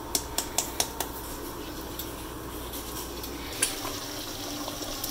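A quick run of light clicks and taps from a plastic-capped spice jar as cinnamon is shaken into a pot, about five in the first second or so, then one more click and faint stirring of sauce with a wooden spoon.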